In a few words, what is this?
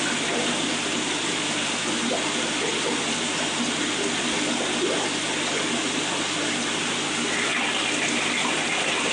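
aquarium water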